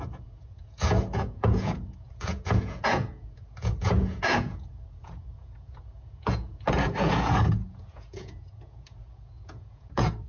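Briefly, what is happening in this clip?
Santoku knife chopping green onion and garlic on a plastic cutting board. Scattered cuts come first.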